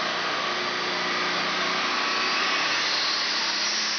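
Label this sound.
tractor engine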